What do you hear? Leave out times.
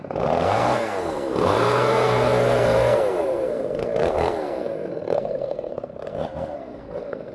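Two-stroke petrol chainsaw running at an uneven idle.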